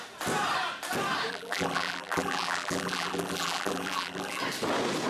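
Repeated heavy thuds of wrestlers striking each other and hitting the ring mat, roughly one a second, over voices in the hall.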